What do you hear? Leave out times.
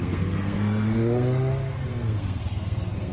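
Honda Civic hatchback accelerating hard away from the meet.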